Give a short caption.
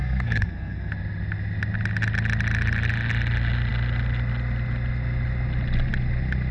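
Motorcycle engine running as the bike rides along, heard from an onboard camera.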